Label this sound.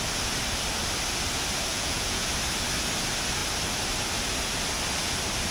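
waterfall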